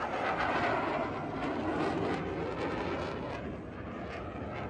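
Loud roar of a military jet aircraft flying past, its pitch sliding lower as it goes by.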